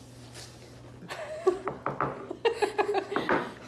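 A woman laughing, a run of quick short laughs lasting about two seconds, starting just over a second in.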